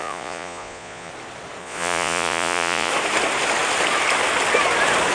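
Small sea waves washing and splashing over shoreline rocks. The rushing noise steps up suddenly about two seconds in and then holds steady.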